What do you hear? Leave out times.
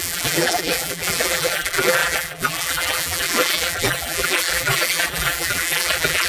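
Hands squeezing and kneading slime, making dense crackling and squishing pops.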